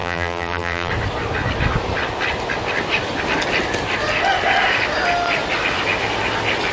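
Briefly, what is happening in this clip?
A flock of ducks quacking in quick, repeated short calls.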